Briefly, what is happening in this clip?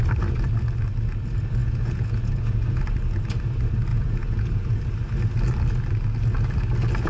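Jaguar E-type engine running steadily while the car is driven along a country road, heard from inside the car together with road noise.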